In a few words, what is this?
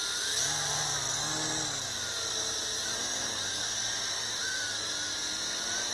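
quadcopter motors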